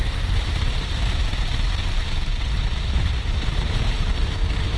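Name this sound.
motorcycle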